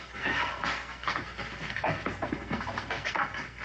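Clothing rustling and shuffling movement as a dress is hastily pulled on, then a sharp click about three seconds in as a wooden plank door's latch is lifted and the door opened.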